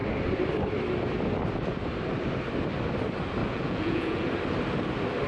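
Nishi Kyushu Shinkansen N700S Kamome train pulling in alongside the platform: a steady low rumble with a faint wavering hum.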